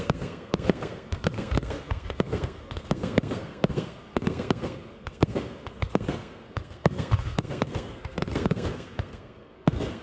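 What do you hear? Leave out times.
Fireworks display.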